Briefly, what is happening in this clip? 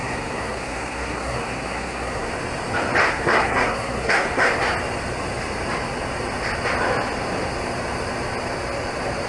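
TIG welding arc hissing steadily while the cap pass is laid on a steel pipe joint.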